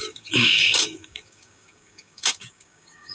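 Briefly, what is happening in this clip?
A few sharp clicks and a brief rustle over quiet room tone: the ignition key being handled and turned in the ignition switch of a Mitsubishi Strada Triton.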